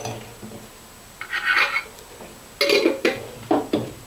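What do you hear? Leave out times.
A red plastic bowl scraping and rubbing against glass jars as sliced cucumbers are tipped into them, in three short rasping spells, with a few light knocks in between.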